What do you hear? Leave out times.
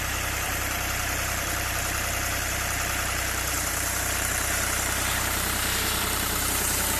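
A John Deere tractor's diesel engine runs steadily, pulling and powering a mini round baler as it picks up loose straw.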